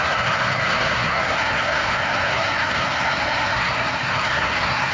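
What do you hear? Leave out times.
2018 Harley-Davidson Freewheeler trike's Milwaukee-Eight V-twin being started.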